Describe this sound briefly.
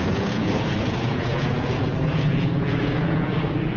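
F-15 Eagle fighter jet's twin turbofan engines, loud and continuous as the jet manoeuvres overhead.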